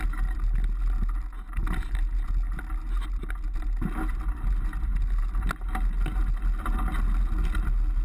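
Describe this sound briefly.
Wind buffeting the microphone of a camera on a mountain bike riding a rough dirt trail, with a steady deep rumble and frequent rattles and knocks from the bike over bumps.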